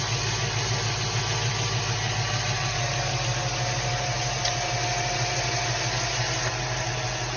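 A Jeep's 5.7-litre HEMI V8 idling steadily, running on oil dosed with ProLube treatment to see whether it idles smoother. A faint steady whine joins about two and a half seconds in.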